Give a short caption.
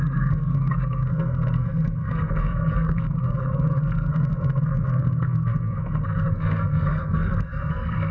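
Small home-built electric race car driving, heard from a camera mounted on it: a steady motor and drivetrain hum with small rattles and clicks from the chassis.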